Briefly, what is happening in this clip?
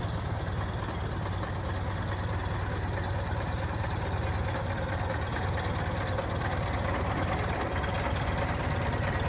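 An antique car engine idling steadily.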